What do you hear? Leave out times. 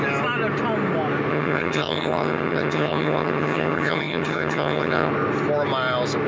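Steady drone of a car's engine and road noise heard from inside the cabin while driving. A person's voice comes and goes over it without clear words.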